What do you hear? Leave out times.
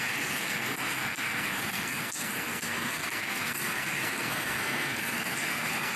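Heavy rain falling steadily on a tiled rooftop terrace, gradually growing louder, with occasional sharp ticks of drops landing close by.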